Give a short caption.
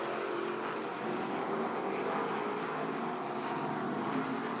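Several BriSCA F1 stock cars' V8 engines running hard together as the pack races past, a loud, steady, overlapping engine din.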